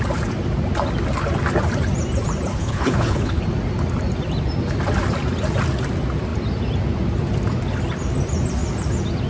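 Steady rushing of a river's current, constant throughout, with a few faint short clicks or splashes.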